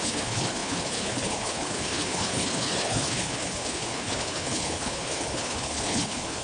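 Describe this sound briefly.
Water pouring down an artificial rock waterfall and splashing into its pool: a steady rushing noise.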